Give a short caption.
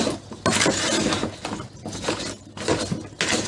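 Kitchen clatter: a run of knocks and clinks from dishes, a bottle and utensils being handled and set down on the worktop, mixed with short rustling and scraping.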